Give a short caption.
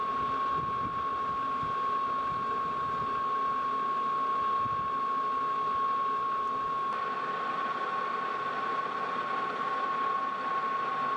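Lodge & Shipley Model X metal lathe running with a steady high whine while a high-speed steel parting tool is fed in by hand to part off a steel bolt.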